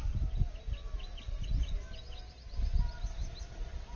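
Wind rumbling on the microphone in irregular gusts, with a bird's rapid, high, chirping notes through the middle.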